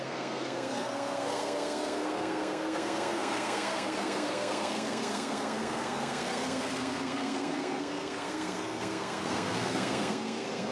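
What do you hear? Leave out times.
A pack of dirt-track modified race cars running laps, many engines at once. Their overlapping pitches keep sliding up and down as the cars accelerate and back off.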